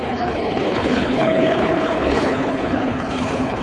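Busy railway station hall ambience: a steady hubbub with the low rumble of a train running on nearby tracks. A steady whine lasts about a second in the middle.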